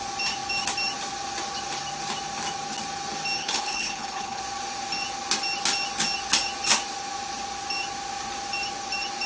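Short high-pitched key beeps, often in quick pairs, and light clicks as the settings on a diode laser machine's touchscreen are tapped up and down, with a cluster of louder clicks about five to seven seconds in. A steady high tone from the machine runs underneath.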